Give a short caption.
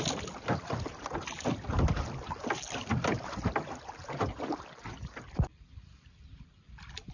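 Water lapping and splashing against the hull of a small wooden boat, with wind on the microphone.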